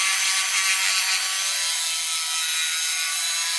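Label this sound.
rotary tool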